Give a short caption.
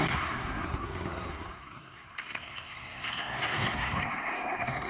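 Handheld two-stroke gas edger running while edging along a sidewalk.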